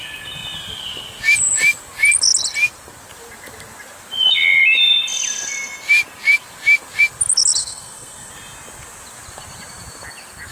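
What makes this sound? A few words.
parrot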